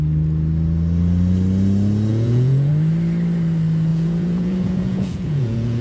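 A heavily tuned VW Up 1.0 TSI's turbocharged three-cylinder engine, heard from inside the cabin, pulling hard under full acceleration. The engine note climbs steadily for about three seconds and holds high, then drops sharply at an upshift about five and a half seconds in and carries on pulling in the next gear.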